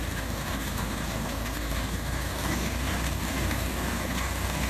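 Tractor diesel engine running steadily under load, driving a front-mounted reaper as it cuts through standing wheat.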